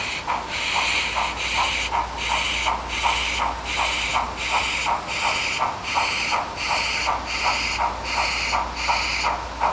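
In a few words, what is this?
model locomotive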